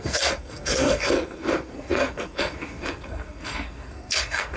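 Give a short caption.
Close-up wet mouth sounds from eating: an irregular string of lip smacks and sucking clicks as fingers are licked clean, with soft chewing.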